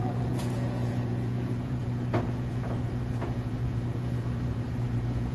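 Steady hum of commercial kitchen equipment over spiral potatoes frying in a deep fryer's oil. A light knock about two and a half seconds in and a fainter one a second later, as the skewered potatoes are handled.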